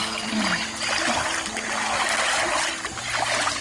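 Creek water splashing and sloshing as a person sits in it and sweeps her arms through the surface, dying away near the end.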